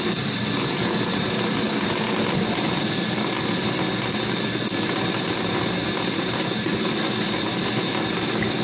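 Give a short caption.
Thin stream of tap water running steadily into a stainless steel sink basin, with scattered small ticks and splashes.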